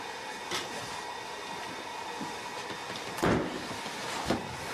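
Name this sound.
thumps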